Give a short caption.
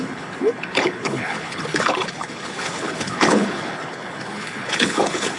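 Water lapping and sloshing against the side of a fishing skiff, with a dozen or so sharp knocks and splashes at irregular moments.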